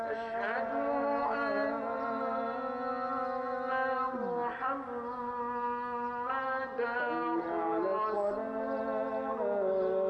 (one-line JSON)
{"title": "Jaww, Bahreïn - Mosquées de Jaww - Bahrain - appel à la prière de 18h28", "date": "2021-06-06 18:28:00", "description": "Mosquées de Jaww - Bahrain - appel à la prière de 18h28\nEnregistrement de l'appel à la prière des 2 mosquées de la ville.", "latitude": "26.00", "longitude": "50.62", "altitude": "7", "timezone": "Asia/Bahrain"}